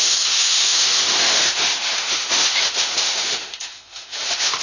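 Aluminium foil crinkling and rustling as a sheet of it is pulled off a metal bowl, with a short pause near the end.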